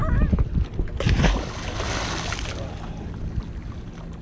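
A large jack crevalle dropped off a seawall hits the water with a splash about a second in, the splashing fading out over about a second and a half, with wind noise on the microphone.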